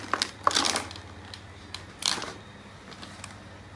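Handling noise from a plastic toy blaster being gripped and moved: a few sharp clicks, then two brief rustling scrapes, about half a second in and again near the middle.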